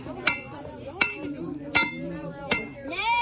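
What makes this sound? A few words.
hammer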